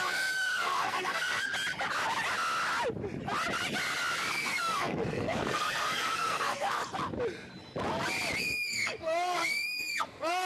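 A man and a woman screaming on a spinning thrill ride: long, drawn-out screams with short breaks between them.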